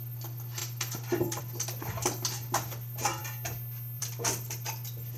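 Marker pen tip scratching and squeaking on card in short, irregular strokes while colouring in a small area, over a steady low hum. The strokes come mostly between about a half and five seconds in.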